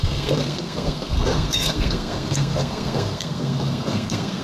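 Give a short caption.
Metal spoon clinking and scraping against a glass bowl of rice while eating, in scattered sharp clinks.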